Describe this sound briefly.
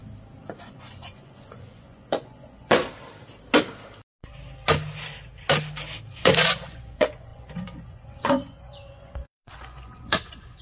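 A steady high-pitched insect drone.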